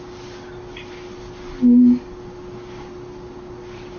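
A single short closed-mouth "mm" from a person, about halfway through, over near-silent room tone with a faint steady hum underneath.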